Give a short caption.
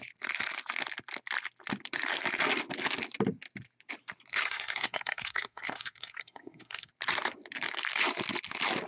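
Plastic wrapping on a 2014 Totally Certified football card box being torn and crumpled by hand, in crinkling bursts with short gaps and a few sharp cracks.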